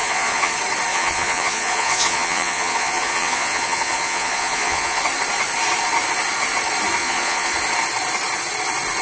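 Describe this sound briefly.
Tilt-head stand mixer (KitchenAid Classic) running steadily with its flat beater, stirring flour, milk and sour cream into a bread dough.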